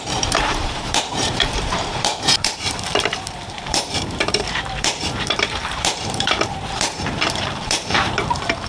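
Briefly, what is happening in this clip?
Hammer blows on red-hot leaf-spring steel held with tongs on a steel anvil, forging out a long knife blade.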